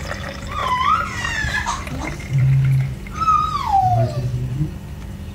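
Breast milk being poured from a breast pump's collection cup into a plastic baby bottle, a soft trickling pour. Over it come a few high, wavering whine-like sounds, the clearest one falling in pitch about three and a half seconds in.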